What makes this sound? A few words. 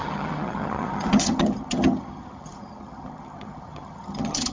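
socket wrench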